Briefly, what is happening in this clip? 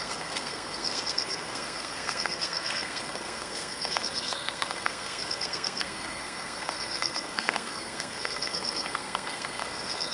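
Insects calling in summer.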